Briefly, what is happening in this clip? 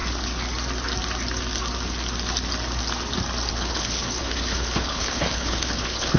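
Chopped onions frying in oil in a nonstick pan: a steady sizzle with a few sharper pops scattered through it.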